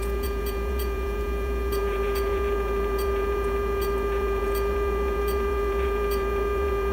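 Steady sine-wave test tone from the Elenco AM/FM-108CK kit's LM386 audio amplifier, a single mid-pitched note over a low mains hum. It gets slightly louder about two seconds in as the input signal is turned up, with faint clicks now and then.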